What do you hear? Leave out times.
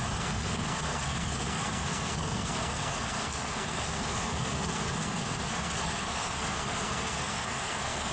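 Steady rain with a long roll of thunder.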